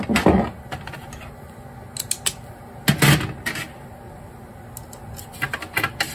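Metal hand tools clinking and clattering against a metal tray as they are sorted and picked up, in several short bunches with the loudest a little over three seconds in. A shop heater hums faintly underneath.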